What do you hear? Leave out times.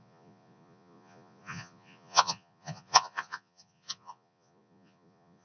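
Typing on a computer keyboard.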